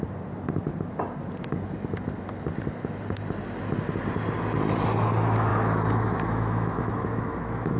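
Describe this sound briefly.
A vehicle passes on the road.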